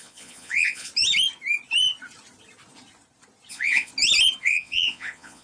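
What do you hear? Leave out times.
Cockatiels making their mating calls.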